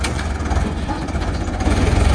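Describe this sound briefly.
Ford tractor's diesel engine running steadily while it works a rear blade, pushing soil into a pit.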